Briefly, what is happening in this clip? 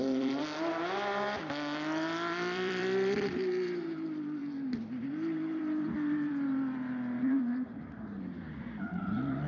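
Rally cars, among them a Peugeot 207 and a Porsche 911 GT3, passing one after another on a tarmac stage, engines revving hard, rising in pitch and dropping again over and over through gear changes and braking.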